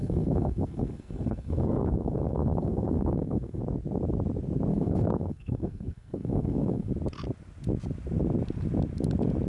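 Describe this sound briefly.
Gusty wind striking the microphone: a low, irregular rumble that swells and drops in waves, starting suddenly and coming back in several gusts.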